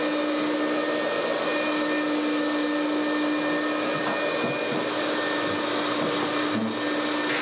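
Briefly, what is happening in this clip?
Steady, loud whir of an electric motor or fan, with a constant low hum and no change in pitch.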